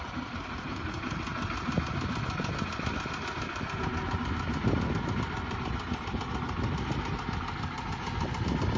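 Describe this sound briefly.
Two-wheel walking tractor's single-cylinder diesel engine running steadily with a knocking beat while it pulls a loaded trailer, with a few louder knocks along the way.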